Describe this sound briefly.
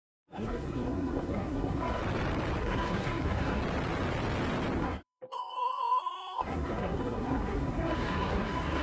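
KTM RC125's single-cylinder four-stroke engine accelerating hard, its pitch rising again and again as it pulls up through the gears, under heavy wind rush on the microphone.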